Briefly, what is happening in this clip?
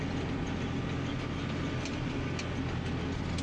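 Massey Ferguson 8280 Xtra tractor's six-cylinder diesel engine running steadily under load while pulling a seedbed cultivator through the soil, heard from inside the cab, with constant small rattles and clicks from the cab and machinery.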